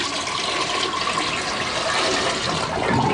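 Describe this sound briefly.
Water poured from a plastic bucket into a toilet bowl, hand-flushing the toilet where there is no running water.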